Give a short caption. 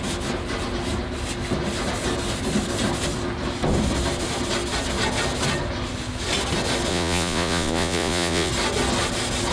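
Red Scotch-Brite pad scrubbed back and forth over stainless steel grill panels, a continuous rough rubbing as it cuts hard baked-on grease and yellow tint off the metal.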